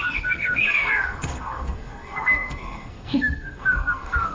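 Puppy whining: several short high-pitched whines in the first second and a half, one more about halfway through, and a few falling whines near the end.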